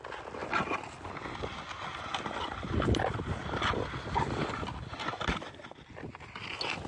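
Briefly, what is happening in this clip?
Two Rottweilers tussling over a wooden stick on packed snow: irregular scuffling and crunching of paws in the snow, with scattered knocks of the stick.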